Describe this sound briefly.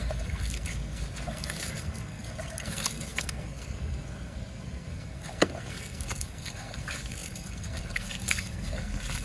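Water splashing and sloshing in a plastic toy dump truck's bed as sand is rinsed out by hand.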